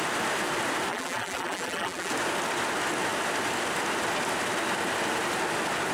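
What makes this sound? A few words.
rain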